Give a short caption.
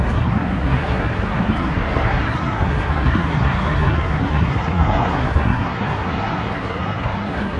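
Steady outdoor urban rumble and hiss with a low hum, as heard at a night-time tram stop beside a standing tram.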